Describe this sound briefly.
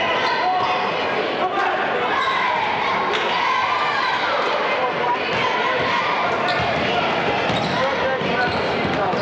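A basketball bouncing on a hardwood gym floor during live play, with many voices calling and shouting throughout, echoing in the gym.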